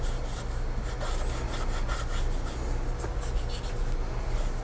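Cotton swab rubbing chalk pastel into sketchbook paper to blend the colour, a faint run of short scratchy strokes repeating a few times a second.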